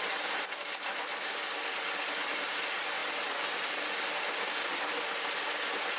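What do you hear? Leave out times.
1K62 screw-cutting lathe running steadily with its chuck spinning, while a hand-held tap in a tap wrench cuts the thread of a hex nut held in the chuck.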